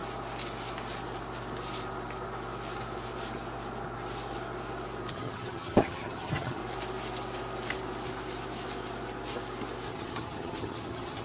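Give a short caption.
Young puppies scuffling and playing in wood-shavings bedding, giving scattered light taps and rustles and a sharp click now and then.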